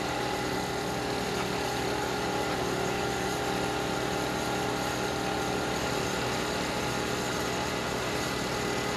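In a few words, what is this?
engine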